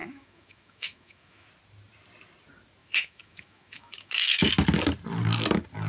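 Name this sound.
spinning top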